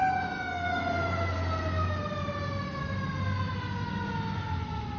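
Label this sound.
siren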